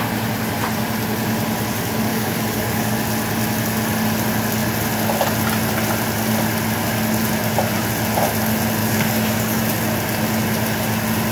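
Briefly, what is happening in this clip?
Onion and tomato frying in a pan with a steady sizzle, over the steady hum of a kitchen range hood fan. A few sharp clicks of a utensil come through.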